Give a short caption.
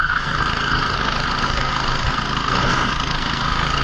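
Rental kart's 14 hp engine running continuously on track, its pitch shifting a few times.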